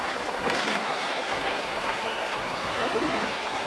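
Steady rushing of a fast, shallow river running over rocks and riffles.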